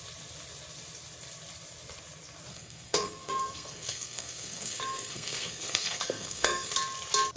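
Finely chopped onions sizzling as they fry in a metal pot. From about two and a half seconds in, a metal ladle stirs them, with several ringing clinks against the pot.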